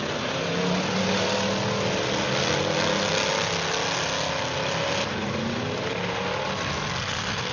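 Several open-header race car engines running together, a dense overlapping engine drone whose pitches rise and fall as the cars rev through the turns.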